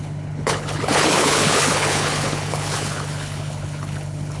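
Water splashing and churning as large gropers thrash at the surface beside a boat. The splashing starts sharply about a second in and then fades, over the steady hum of the idling boat engine.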